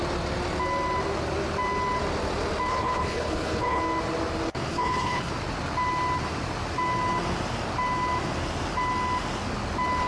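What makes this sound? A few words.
reversing beeper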